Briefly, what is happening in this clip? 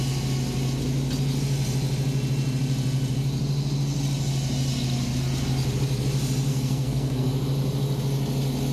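Stand-on commercial lawn mower's engine running steadily at mowing speed while cutting grass, a constant loud hum that barely changes.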